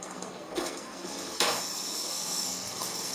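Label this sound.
electric motor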